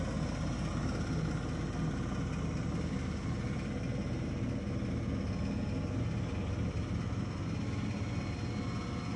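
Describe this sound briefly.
Biro 3334 fixed-head band saw running steadily with nothing being cut: its 3-horsepower three-phase motor driving the wheels and blade at speed.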